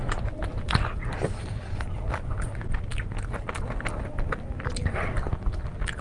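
A person biting and chewing red-coated fried chicken legs, with many short, sharp crunching clicks throughout.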